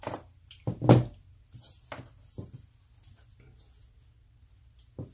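A few clicks and knocks from small metal and plastic RC car steering parts and slip-joint pliers handled on a tabletop, the loudest about a second in and another near the end.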